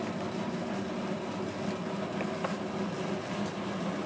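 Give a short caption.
Small portable cement mixer running steadily, its drum turning a batch of cob mix: soil, straw and crushed bitumen. A few light knocks come through over the motor's hum.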